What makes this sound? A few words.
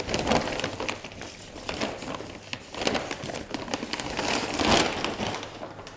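plastic bag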